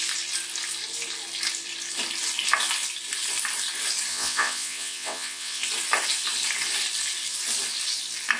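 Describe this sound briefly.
Tadka sizzling in hot oil in a pan: mustard seeds, chana dal, urad dal and freshly added curry leaves frying with a steady sizzle, broken by scattered sharp pops and clicks.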